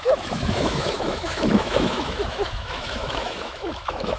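Water splashing and sloshing as hands churn through shallow, muddy water, full of short bubbly gurgles; it dies down near the end.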